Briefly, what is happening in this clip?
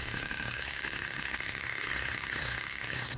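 Handheld battery milk frother whisking coffee in a glass.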